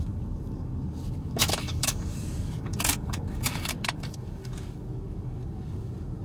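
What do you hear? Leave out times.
Car driving, heard from inside the cabin: a steady low rumble of engine and tyres on the road.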